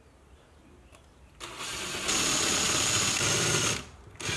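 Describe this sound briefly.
Makita 18V LXT cordless drill boring through plywood with a twist bit.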